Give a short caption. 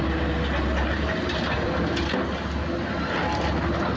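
Hitachi hydraulic excavator's diesel engine running steadily under load, with irregular knocks and crunches as its bucket digs soil and dumps it into a dump truck.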